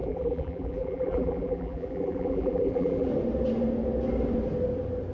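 2001 ThyssenDover hydraulic elevator car travelling: a steady hum over a low rumble, growing a little louder around the middle, with a couple of light clicks right at the start.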